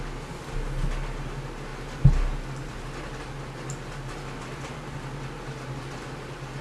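Steady low hum of room and recording noise, with one dull low thump a little over two seconds in and a couple of faint clicks later.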